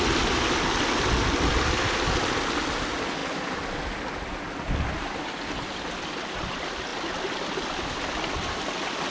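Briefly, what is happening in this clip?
Fast-flowing hillside stream in spate.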